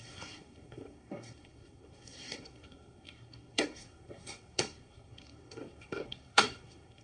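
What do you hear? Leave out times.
A metal spoon stirring beef curry in a stainless steel pressure cooker pot, scraping and clinking against the pot.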